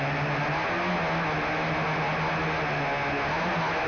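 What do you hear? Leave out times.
Blade 350 QX quadcopter's four electric motors and propellers, heard from its onboard camera: a loud, steady buzzing hum whose pitch wavers slightly as the throttle shifts, over rushing air noise.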